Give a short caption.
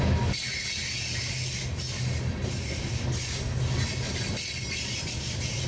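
Loaded coal hopper cars of a freight train rolling past: a steady rumble of steel wheels on rail, with scattered clicks as wheels cross rail joints.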